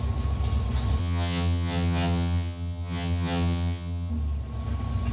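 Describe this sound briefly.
1965 Ford Mustang's V8 running, freshly started for the first time in 15 years.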